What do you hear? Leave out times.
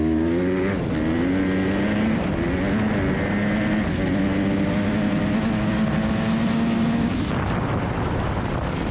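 Honda CRF150RB's 150cc four-stroke single-cylinder dirt-bike engine running under load while being ridden.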